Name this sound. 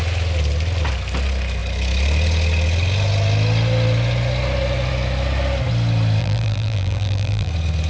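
engine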